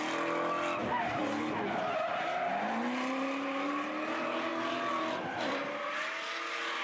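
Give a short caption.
BMW E30 drift car sliding sideways. Its engine is revving hard, the pitch rising and falling over and over, over a continuous screech of spinning, smoking rear tyres.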